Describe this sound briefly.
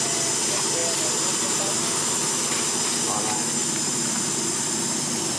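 Steady outdoor forest ambience.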